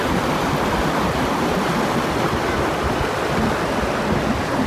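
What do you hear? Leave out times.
Small rocky creek rushing and splashing over stones, a steady, unbroken flow of water.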